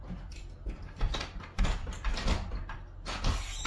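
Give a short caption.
Metal tube sections of a carpet power stretcher being handled and fitted together: a series of clanks, clicks and knocks.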